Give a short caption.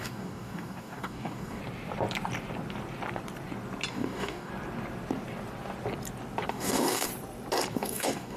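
People chewing and biting into pan-fried pork buns (shuijianbao), with small wet clicks of mouth and chopsticks.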